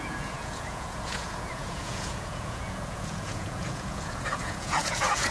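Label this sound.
dog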